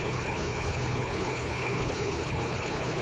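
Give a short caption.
Steady low hum with an even hiss, unchanging throughout, with no distinct clicks or events.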